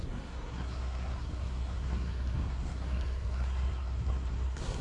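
A motor running with a steady low drone that stops abruptly near the end, followed by a short rushing noise.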